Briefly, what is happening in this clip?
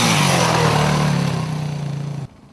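Off-road motorcycle engine running under throttle.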